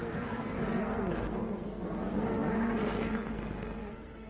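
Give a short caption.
Several 60cc two-stroke junior motocross bikes racing together, their engines buzzing and revving up and down over each other.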